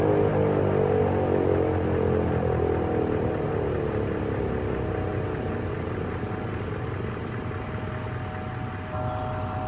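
American Signal T-128 rotating electromechanical outdoor warning siren winding down at the end of its test: its tone falls steadily in pitch and fades over about six seconds. A faint steady tone comes in about nine seconds in.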